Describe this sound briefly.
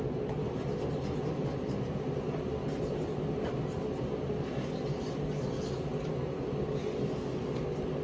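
A steady mechanical hum runs throughout.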